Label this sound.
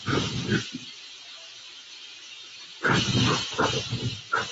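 pen on paper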